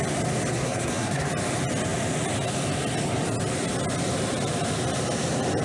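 Hot air balloon's twin propane burner firing overhead in one long, loud, steady blast, heating the envelope while the basket is still on the ground before lift-off.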